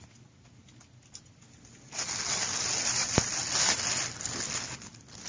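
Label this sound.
plastic bag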